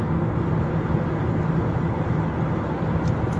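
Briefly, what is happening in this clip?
Car engine and road noise heard from inside the cabin while driving, a steady low hum over an even rush.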